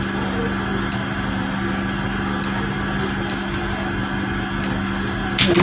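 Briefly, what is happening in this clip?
A steady mechanical hum with a low buzzy pitch runs throughout.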